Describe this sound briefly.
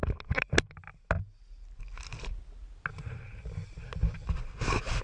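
Handling noise on an action camera.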